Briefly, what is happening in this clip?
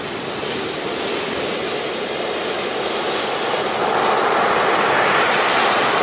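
Ocean surf on a beach.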